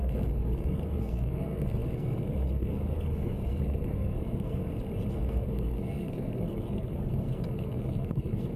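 Cabin noise of a Mini Cooper S on the move: a steady low rumble of road and engine with a faint steady hum.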